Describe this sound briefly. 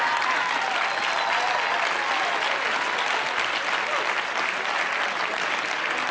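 Congregation applauding steadily, a dense crackle of many hands clapping.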